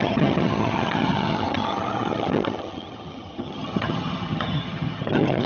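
Fireworks and firecrackers going off out of view: about fifteen sharp bangs and pops at irregular intervals, some in quick clusters, with a quieter spell in the middle.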